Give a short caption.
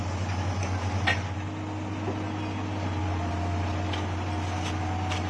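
Komatsu PC200 excavator's diesel engine running steadily.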